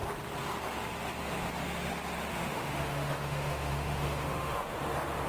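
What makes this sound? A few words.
air conditioner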